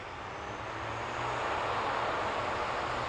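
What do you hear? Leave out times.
Airbus A350-900's Rolls-Royce Trent XWB turbofans as the jet goes past.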